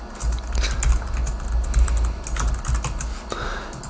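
Computer keyboard typing: a run of irregular key clicks as a line of code is typed.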